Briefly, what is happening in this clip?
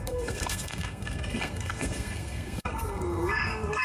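Cat yowling during rough play with a dog.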